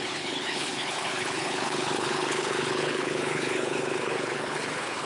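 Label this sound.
motor vehicle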